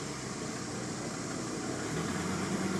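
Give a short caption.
Steady background hum and hiss, like a machine running.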